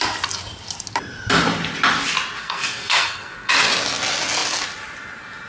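Metal spoon stirring thick ogi paste in a stainless steel bowl: irregular scrapes and sharp clinks against the bowl's side, the loudest about two and a half seconds in and just before four. For the last second a faint steady hiss remains.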